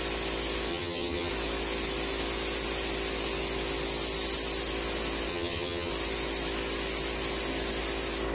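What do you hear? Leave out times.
Spray gun hissing steadily as it lays the last top coat of finish on kitchen cabinets.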